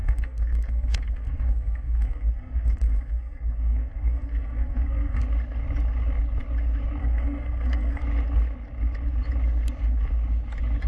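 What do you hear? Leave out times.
Steady ride noise of a mountain bike rolling fast down a dirt track, picked up by a handlebar-mounted GoPro: a deep rumble of wind buffeting and tyre vibration, with scattered small ticks and rattles.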